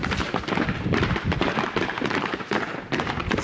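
Many footsteps of a group walking together on paving: a dense, irregular clatter of sharp steps, with football cleats clacking on the hard ground.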